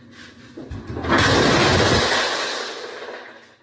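A glass tabletop shattering: a sudden loud crash about one and a half seconds in. The falling glass fragments fade away over the next two seconds.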